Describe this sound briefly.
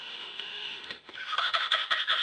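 Electric can opener motor running as it turns a heavy 6.6-pound steel can and cuts around the lid, with a steady whine.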